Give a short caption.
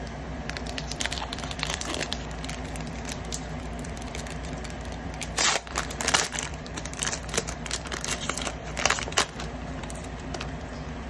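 Foil Pokémon booster pack being torn open and crinkled by hand: scattered crackling.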